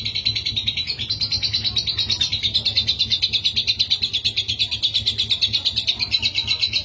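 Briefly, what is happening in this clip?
A lovebird's ngekek: a long, fast, high-pitched chattering trill.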